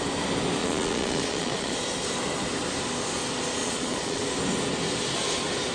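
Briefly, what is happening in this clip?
Small 4-roll CNC hydraulic plate rolling machine running.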